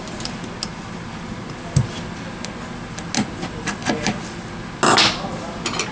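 Light clicks and taps of a precision screwdriver and small metal parts against a smartphone's opened frame, with a single louder scuff about four and a half seconds in.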